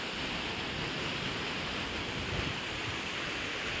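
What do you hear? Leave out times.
Sea waves rushing and washing with wind on the microphone.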